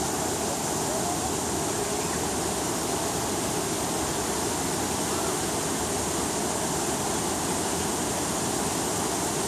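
Whitewater of the Tortum Waterfall cascading over rocks and ledges, rushing loudly and steadily.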